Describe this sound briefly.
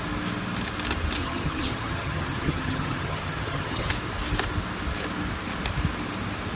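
Fishing line and fingers handling and tugging the line while tying a knot: faint rustles and a scattered few small clicks over a steady low hum.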